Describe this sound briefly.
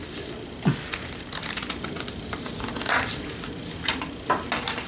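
A Blu-ray case and its paper booklet being handled: pages rustling and flipping, with light taps and clicks from the case.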